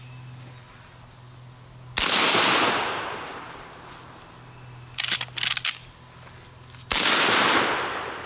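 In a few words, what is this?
rifle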